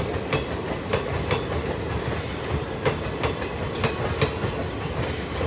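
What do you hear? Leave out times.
Passenger train coaches rolling past: a steady rumble with wheels clacking over rail joints.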